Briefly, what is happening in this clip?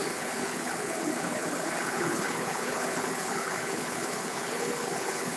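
2005 Fortune VTurn 26 II CNC lathe running: a steady machine whir, with motor tones that rise and fall in pitch several times as the machine moves.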